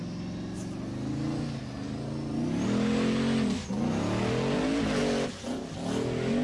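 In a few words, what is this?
buggy engine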